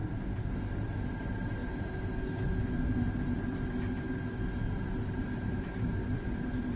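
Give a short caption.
Tram running slowly on street track, heard from inside the vehicle: a steady low rumble of wheels on rail with a constant hum and a thin steady whine from the drive.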